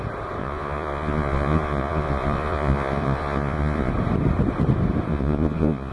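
Tupolev Tu-154M's three D-30KU-154 turbofan engines at takeoff thrust as the airliner climbs away, a steady, rough jet rumble.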